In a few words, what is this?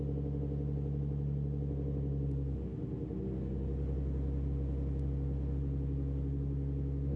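car exhaust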